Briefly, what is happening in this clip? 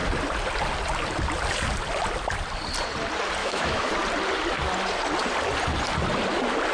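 Fast-flowing river water rushing and lapping around a kayak's hull, broken by irregular splashes from paddle strokes.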